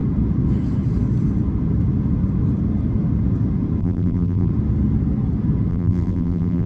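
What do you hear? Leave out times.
Boeing 737 cabin noise: a steady low rumble of engines and airflow.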